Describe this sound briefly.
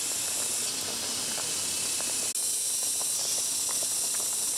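Water boiling hard in a metal basin over a wood fire, heard as a steady high hiss with forest insects mixed in. The hiss jumps in level several times.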